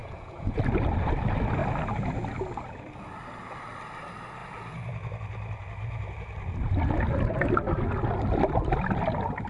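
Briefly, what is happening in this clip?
Scuba diver breathing through a regulator underwater, close to the microphone.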